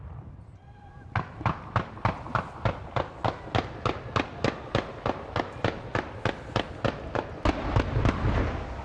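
Fireworks going off in a rapid, regular string of sharp bangs, about three a second, starting a little over a second in. Three louder bangs come near the end, then a rushing hiss.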